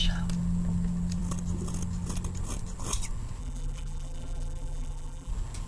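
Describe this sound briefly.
Haircutting scissors snipping close to the microphone, with crisp irregular snips coming in scattered clusters.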